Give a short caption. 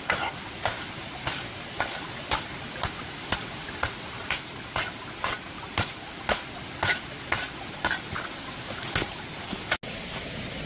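Wet clay mud being worked and packed down with rubber boots and a shovel.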